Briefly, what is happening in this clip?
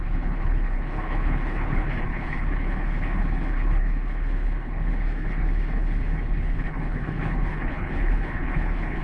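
Massey Ferguson 6499 tractor's six-cylinder diesel engine running steadily on the move, heard from inside the cab, with a strong low drone.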